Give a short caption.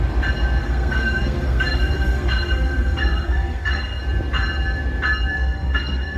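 Amtrak GE Genesis diesel locomotive running close by with a heavy low rumble.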